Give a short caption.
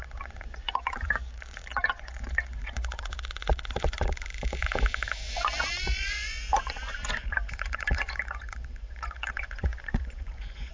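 Underwater sound of pantropical spotted dolphins whistling and clicking: gliding whistles that rise and fall come in clusters, with scattered sharp clicks, over a steady low rumble.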